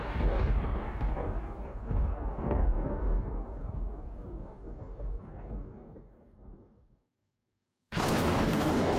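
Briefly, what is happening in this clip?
Two loud, deep crashes with long fading tails.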